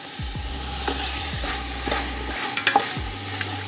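Chicken thigh pieces sizzling in oil in a hot stockpot as sliced andouille sausage is dropped in and mixed around, with a few light knocks.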